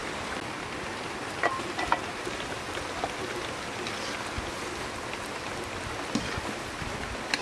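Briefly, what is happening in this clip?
Steady hiss of rain falling on the ground and surfaces.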